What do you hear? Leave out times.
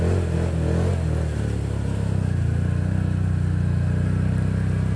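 Can-Am Outlander XMR 1000R ATV's V-twin engine running steadily under load as the quad drives through water and mud.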